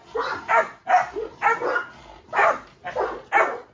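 Three-month-old Presa Canario puppies barking in a squabble, a quick run of about eight short barks that stops shortly before the end.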